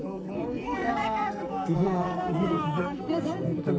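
Crowd chatter: many people talking over one another at once.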